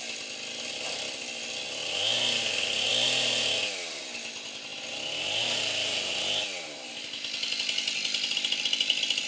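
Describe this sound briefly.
Two-stroke chainsaw revved up and down several times.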